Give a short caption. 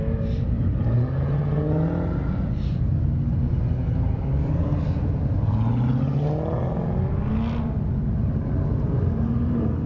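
Several cars pulling out one after another and driving past close by, their engines revving up and down over a constant low rumble.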